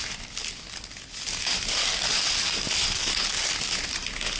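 Plastic from a diamond painting kit being handled and crinkling: faint at first, then steady crinkling and rustling from about two seconds in.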